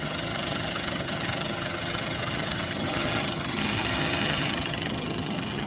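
Motorized sugarcane peeling machine running while a stalk of sugarcane is pushed through it, its blades scraping off the rind; a loud, steady mechanical noise.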